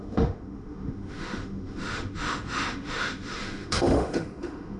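A plastic folding cutting board being handled on a wooden tabletop. There is a knock, then about five soft scrapes as it slides and rubs on the wood, then a sharp, ringing clack near the end.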